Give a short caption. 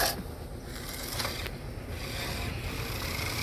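Small electric motor and plastic gears of a wired toy wheel loader whirring steadily as it drives over wood and sand.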